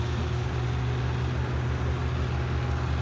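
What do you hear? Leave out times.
Belarus 510 tractor's diesel engine running under heavy load as it pulls a loaded sugarcane trolley.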